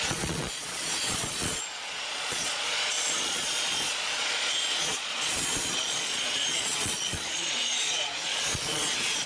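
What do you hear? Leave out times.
Electric angle grinder with an abrasive disc running against a steel machete blade, a continuous grinding hiss with a high motor whine.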